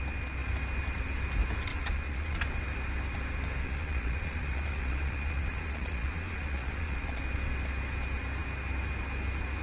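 Steady low hum and hiss of background noise with a faint steady high tone, and a few faint scattered clicks of a computer mouse.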